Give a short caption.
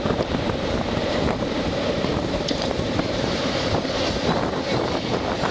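Longboard wheels rolling fast over rough asphalt, a steady loud rumble mixed with wind buffeting the microphone.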